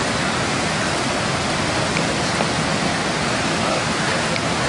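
Steady rushing of a fast mountain stream flowing over rocks, an even hiss of water with a few faint clicks.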